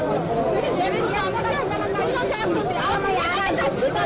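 A crowd of men and women talking over one another, several voices at once with no single speaker standing out.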